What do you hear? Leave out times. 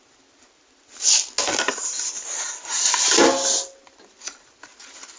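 Hands sliding a clear plastic slipcover off a cardboard DVD digipak and opening its card panels: intermittent rustling and scraping of plastic and cardboard.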